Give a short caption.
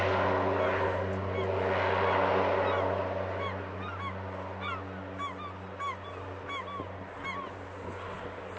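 A de Havilland Canada DHC-3 Otter floatplane on its takeoff run: the single turboprop engine and propeller make a loud, steady pitched drone over the hiss of spray, and the sound fades slowly as the plane moves away.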